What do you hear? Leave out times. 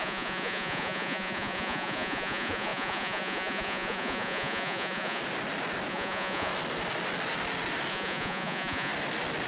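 A large pack of racing ATV quad engines running flat out together at a mass start: a dense, loud, unbroken wall of engine noise.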